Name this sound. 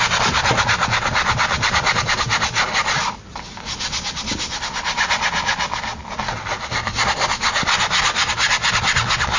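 paintbrush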